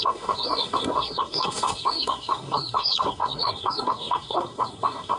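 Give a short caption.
Mother hen clucking in a quick, steady series while her chicks keep up a constant high peeping.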